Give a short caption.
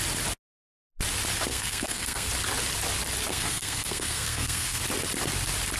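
Steady rain, an even hiss dotted with many separate drop taps.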